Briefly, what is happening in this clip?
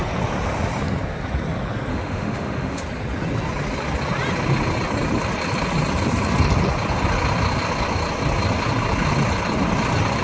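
Heavy army cargo truck's diesel engine running steadily as the truck rolls slowly in, with a deep low rumble.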